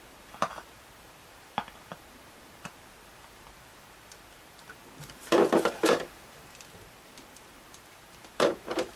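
Hard plastic parts handled: a PVC figure and its black plastic display base clicking and knocking against each other and against a clear plastic blister tray. Scattered light clicks, with a cluster of quick clatters about halfway through and another near the end.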